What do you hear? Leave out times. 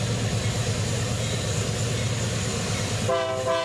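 Freight train's diesel locomotive running with a steady engine rumble, sounding its air horn in five blasts.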